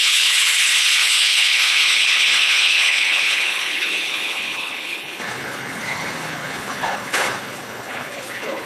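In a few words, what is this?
pneumatic press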